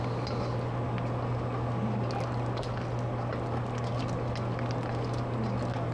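Silicone spatula stirring and folding a thick, sticky tapioca starch paste in a nonstick wok, giving scattered small clicks and squelches over a steady low hum.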